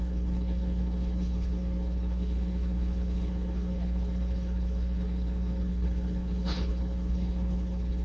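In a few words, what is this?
mains hum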